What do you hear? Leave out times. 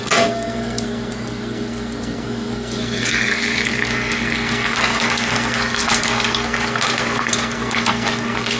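Butter sizzling and crackling in a hot cast-iron skillet.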